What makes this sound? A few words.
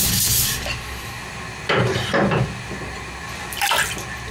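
whetstone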